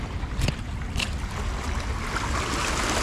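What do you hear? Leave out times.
Wind buffeting the microphone over the wash of sea water at the shoreline, with a steady low rumble.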